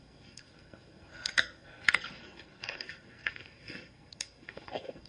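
A person chewing raw carrot pieces: irregular crisp crunches, loudest about one to one and a half seconds in.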